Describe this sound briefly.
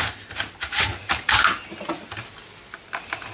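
Scattered hard plastic clicks and knocks as a DJI Phantom 3 Standard and its flight battery are handled.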